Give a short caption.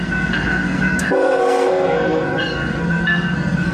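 Union Pacific diesel freight locomotive sounding its air horn for grade crossings.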